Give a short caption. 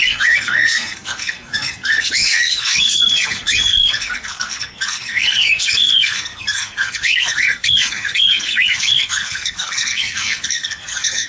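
Cockatiels calling: a dense, unbroken run of rapid chirps and squawks that rise and fall in pitch, several calls overlapping.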